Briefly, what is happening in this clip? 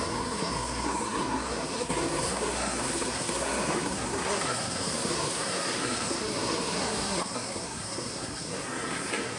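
Handheld butane torch on a gas canister burning with a steady hiss as its flame singes the skin of pork hocks.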